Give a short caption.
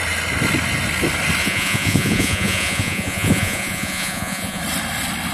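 Cessna Caravan's single turboprop engine running as the plane taxis past, a steady turbine whine over the propeller's drone.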